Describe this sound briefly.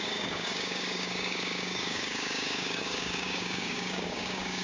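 Motor of a concrete needle (poker) vibrator running steadily while its shaft is worked through fresh concrete in a slab pour, with a low hum that briefly drops and comes back a few times.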